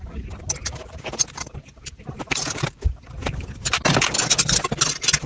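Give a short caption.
Aluminium extrusions knocking and clinking against each other and the work surface as the frame pieces are fitted and pushed together by hand. The clicks and knocks come irregularly.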